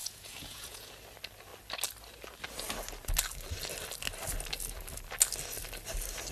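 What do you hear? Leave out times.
Close-miked chewing and biting of mutton biryani eaten by hand: irregular wet mouth clicks and crackles of meat and rice being chewed.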